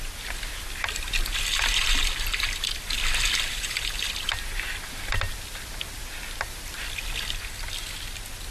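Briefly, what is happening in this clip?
Hooked puppy drum (juvenile redfish) splashing and thrashing at the water's surface beside a kayak, in several bursts, with scattered knocks and clicks of fishing gear against the kayak hull.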